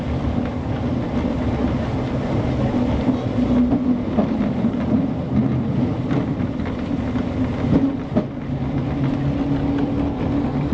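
Botchan Ressha, Iyotetsu's diesel-powered replica steam tram, running along street track, heard from inside the carriage: a steady engine drone and rumble, with the wheels clicking over the rails now and then.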